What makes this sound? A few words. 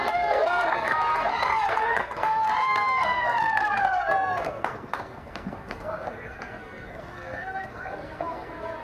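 softball bat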